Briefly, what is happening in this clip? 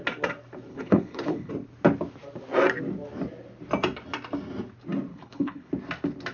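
Clicking and knocking of an aluminium LED street light's pole-arm bracket being handled and fastened by hand and with pliers.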